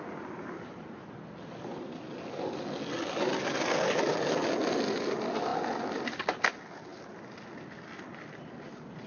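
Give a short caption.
Skateboard with loose trucks and hard wheels rolling on asphalt.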